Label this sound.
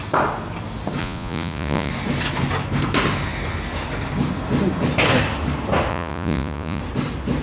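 tennis ball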